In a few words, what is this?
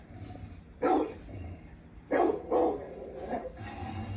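dog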